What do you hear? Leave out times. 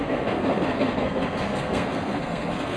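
Norfolk Southern RoadRailer train rolling past, its highway trailers carried on rail bogies: the steel wheels rumble and clatter steadily on the rails, gently swelling and easing in loudness.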